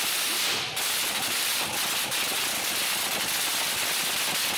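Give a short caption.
Supercharged nitro-burning V8 of a fuel altered drag car running loudly and steadily during its warm-up, firing as a rapid, continuous crackle.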